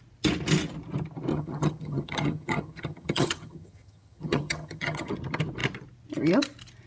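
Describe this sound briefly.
Lego bricks being pried apart and handled.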